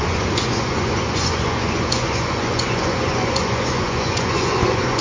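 Hand air pump worked in steady strokes, a short hiss about every three-quarters of a second, pressurizing a homemade water rocket before launch.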